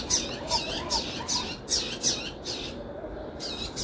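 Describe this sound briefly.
Small birds chirping outdoors: a fast, steady run of high, short chirps that goes on without a break.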